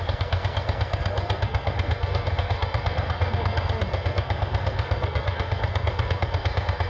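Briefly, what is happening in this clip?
Lanz Bulldog tractor's single-cylinder hot-bulb two-stroke engine pulling a plough, beating out a fast, even thump of firing strokes.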